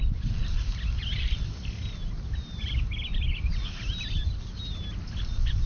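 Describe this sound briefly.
Wild birds chirping and calling many times over.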